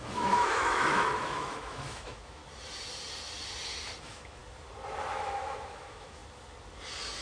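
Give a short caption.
A man breathing deeply in and out while recovering between strenuous exercise holds: about five slow, audible breaths with pauses between them.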